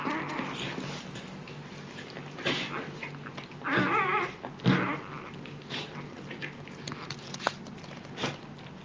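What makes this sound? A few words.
dog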